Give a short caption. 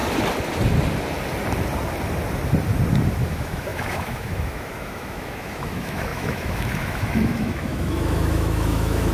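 Ocean surf washing in.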